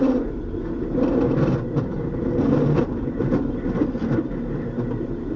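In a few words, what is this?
drill press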